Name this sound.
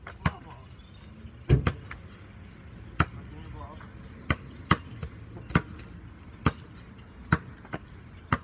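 basketball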